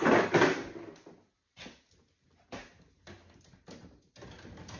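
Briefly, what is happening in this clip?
Electrical cables being handled and pushed around in a breaker panel: rustling and small knocks of wire.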